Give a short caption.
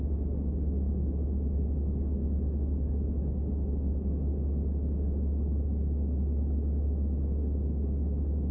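Steady in-flight cabin noise of an Airbus A320-216 heard from a window seat over the wing: the CFM56 engines and the airflow make an even, deep rumble, with a faint steady high whine on top.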